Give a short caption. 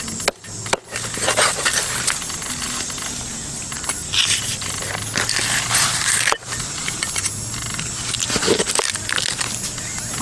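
A blade chopping.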